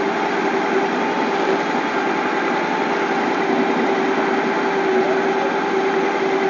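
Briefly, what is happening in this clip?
Honda ST1100's V4 engine idling steadily while the motorcycle stands still.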